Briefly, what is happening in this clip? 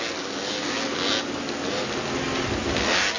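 Several Honda Odyssey and Pilot off-road buggy engines racing, revving up and down over and over as the buggies pass.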